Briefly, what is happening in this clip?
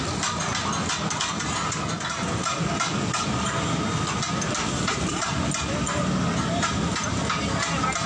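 Steel chopping blades clattering rapidly on a large flat iron griddle as katakat is chopped and tossed, the clatter the dish is named for, over hissing steam from the hot griddle.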